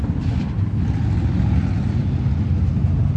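Several street stock race car engines running together on a dirt oval track, a steady low rumble.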